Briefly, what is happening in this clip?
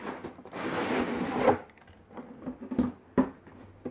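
A cardboard box being handled and opened by hand: scraping, rustling and knocks of cardboard.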